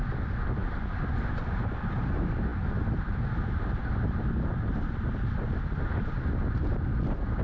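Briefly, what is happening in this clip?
Wind rushing over the microphone of a racing cyclist riding at speed: a steady low rumble with a steady whir above it.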